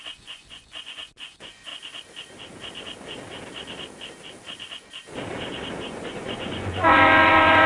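Steam train whistle blowing one loud, steady blast of about two seconds that cuts off suddenly, after a hiss of steam builds from about halfway through.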